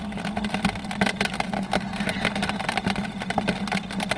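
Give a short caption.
Rain falling in dense, irregular taps of drops over a steady low hum.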